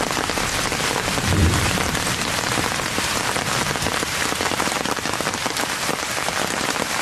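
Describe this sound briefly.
Steady rain falling on a tent's tarp, a dense even patter.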